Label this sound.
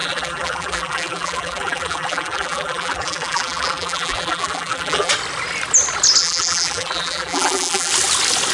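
stream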